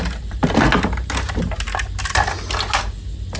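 Plastic toy vehicles knocking and clattering as they are handled and rummaged through in a plastic bin: a series of separate clicks and knocks, the loudest about half a second in and near the end.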